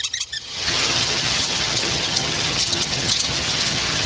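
Squeaky toy squirrel squeaking in a quick run of about seven short squeaks in the first second as puppies tug it, then a steady hiss.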